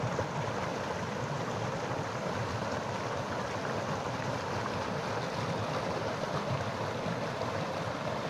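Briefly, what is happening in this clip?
Whitewater in a rocky stream rushing and churning over rocks: a steady, full rushing noise.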